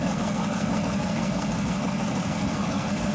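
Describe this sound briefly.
Twin-turbocharged drag car engine idling steadily while being warmed up, the car up on stands.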